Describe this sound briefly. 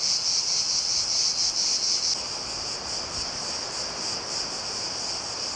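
A steady, high-pitched chorus of insects chirring in a pine forest.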